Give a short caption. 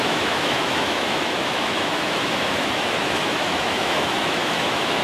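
Fast creek water rushing steadily over shallow riffles, an even, unbroken wash of water.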